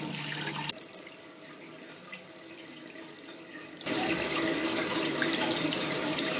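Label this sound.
water tap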